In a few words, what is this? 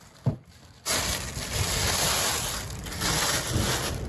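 plastic bag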